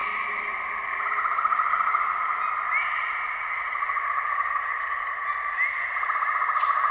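Wordless outro of a slowed, reverb-heavy pop track: a steady, rapidly trilling chirr like frogs or insects, with a short rising chirp about every three seconds and faint clicks near the end.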